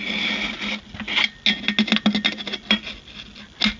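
Handling noise of an airsoft rifle and its parts in a styrofoam-packed box: irregular small clicks, taps and scrapes, with one sharper knock near the end.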